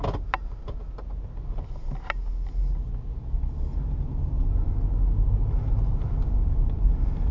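Low engine and road rumble inside the cabin of a 1999 GMC Suburban with a 5.7-litre 350 V8, driving slowly and growing steadily louder. A few light clicks come in the first couple of seconds.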